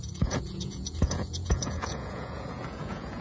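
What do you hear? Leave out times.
Handheld gas torch being lit with a flint striker.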